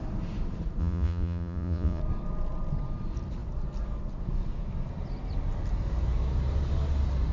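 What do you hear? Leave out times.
Inside the cabin of a 2022 Audi A3 35 TFSI on the move: its 1.5-litre turbocharged four-cylinder engine and the tyres give a steady low rumble, with a few short clicks along the way.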